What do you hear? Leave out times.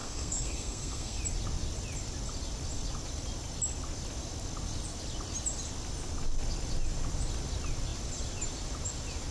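Outdoor nature ambience of many small birds chirping in short, quick calls over a steady high hiss and a low rumble.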